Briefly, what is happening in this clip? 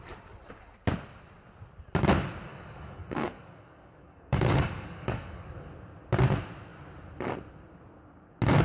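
Aerial firework shells in a daytime display.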